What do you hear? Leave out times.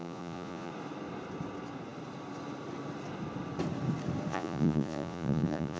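Tracked hydraulic excavator (JCB JS200 LC) running steadily as its log grapple loads eucalyptus logs onto a truck trailer.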